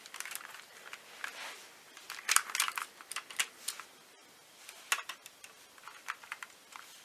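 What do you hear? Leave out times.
Plastic LEGO bricks of a brick-built MAC-11 model gun clicking and rattling as it is handled and turned over in the hands.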